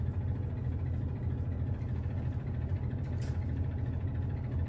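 A steady low mechanical hum, unchanging throughout.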